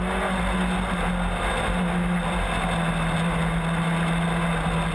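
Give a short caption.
Onboard sound of a Legends race car's engine, heard over steady wind and road rush.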